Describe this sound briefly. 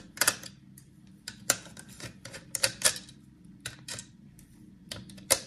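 Small screwdriver working the screws of a laptop's drive-bay cover: light, irregular clicks and ticks of metal on screw and plastic.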